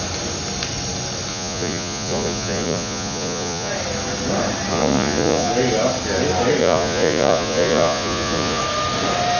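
DC TIG welding arc on aluminum, hissing steadily while filler rod is fed into the puddle.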